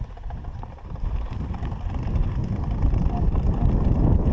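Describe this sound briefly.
MXR DS 29er aluminium mountain bike rolling over rough grass and a sandy dirt road, heard from a handlebar-mounted camera: an uneven rumble and rattle from the tyres and frame, with a few sharp clicks.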